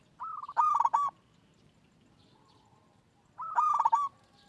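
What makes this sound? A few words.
zebra dove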